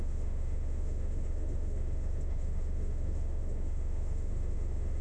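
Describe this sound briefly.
1983 Mack cabover semi's diesel engine idling steadily, heard from inside the cab, with a strong low rumble.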